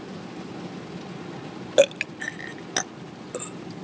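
A boy lets out a short, loud burp about two seconds in, followed by a few smaller, sharp sounds. It is heard over the steady low rumble of a moving car's cabin.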